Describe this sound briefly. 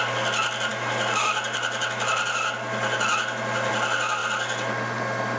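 Metal lathe running with a steady motor hum while the turning tool takes an outside cut along a brass rod, giving a rough scraping cutting noise.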